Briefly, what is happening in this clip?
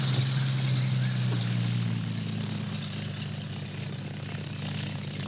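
An engine droning steadily under a broad hiss.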